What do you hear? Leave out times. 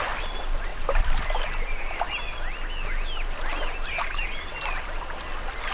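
Water splashing and trickling as a swimming diving bird shakes and works a fish in its bill.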